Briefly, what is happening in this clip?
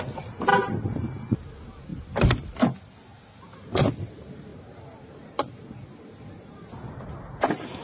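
A 2021 Mercedes-Benz's door mechanisms working, heard as a string of separate mechanical clicks and knocks: lock actuators and motorised flush door handles moving as the car is unlocked, and the door being opened.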